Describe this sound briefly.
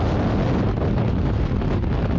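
Skydiving freefall wind blasting across the camera's microphone: a loud, steady rushing buffet, heaviest in the low end.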